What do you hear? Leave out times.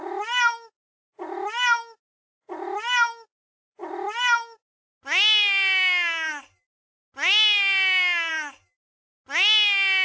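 Domestic cat meowing.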